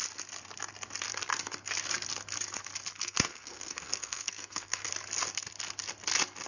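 Foil trading-card packet being torn open and crinkled by hand, a continuous crackling rustle with one sharp tap about halfway through.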